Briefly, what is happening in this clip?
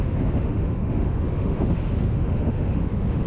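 Car driving at speed on a highway: a steady low rumble of tyres on the road, with some wind noise.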